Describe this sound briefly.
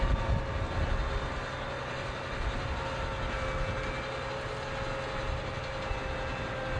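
New Holland T7.270 tractor's six-cylinder diesel engine running steadily under load while pulling a seven-furrow reversible plough through soil.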